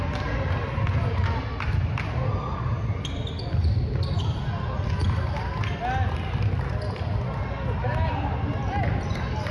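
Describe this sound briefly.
Basketball bouncing on a hardwood gym floor, with scattered sharp knocks throughout. Voices of players and spectators overlap and echo around a large hall.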